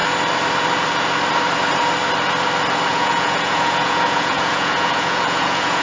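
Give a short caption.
The 6.7-litre inline-six turbo diesel of a 2011 Dodge Ram 5500 bucket truck running steadily, with a steady whine over the engine noise.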